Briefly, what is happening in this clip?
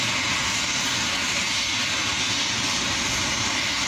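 Military helicopter's turbine engines running on the ground, a loud steady hiss and whine.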